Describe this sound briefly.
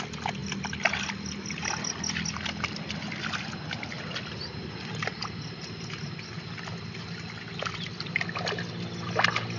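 Hands and feet sloshing and squelching in wet paddy mud as a rice seedbed is worked flat by hand, in irregular wet slaps and splashes. A low steady hum runs underneath.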